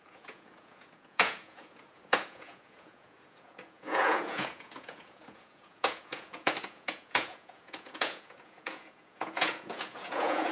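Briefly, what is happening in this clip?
Lenovo T500 laptop's plastic display bezel being pried off its snap clips: a string of sharp plastic clicks and snaps.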